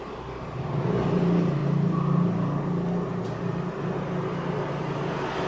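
A motor vehicle's engine running nearby, with a low hum that grows louder about a second in and then holds steady.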